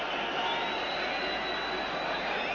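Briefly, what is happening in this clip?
Large stadium crowd keeping up a steady din of voices and chanting.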